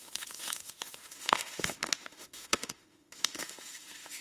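Yellow wrapping being torn and crinkled open by hand, a run of crisp rustles, crackles and tearing sounds with a brief pause about two and a half seconds in.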